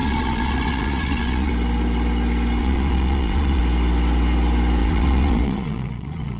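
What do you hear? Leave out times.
Small diesel engine of a ZH20D mini excavator running as the machine travels on its rubber tracks to show its two-speed travel.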